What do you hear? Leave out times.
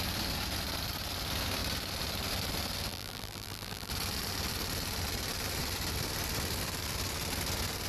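Engine of a wooden passenger motorboat running steadily, a low even drone with no change in speed.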